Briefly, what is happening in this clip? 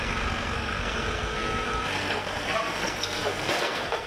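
Engines running: a compact tractor working its front loader to set a log on the sawmill bed.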